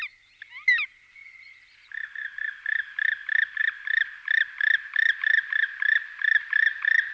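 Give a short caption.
Male black woodpecker calling.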